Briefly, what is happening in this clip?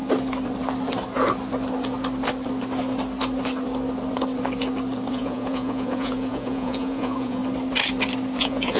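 Close-up eating sounds: noodles sucked in from a fork, chewing, and a bite into a chicken wing, with scattered sharp clicks from a metal fork on a plate. A steady low hum runs underneath.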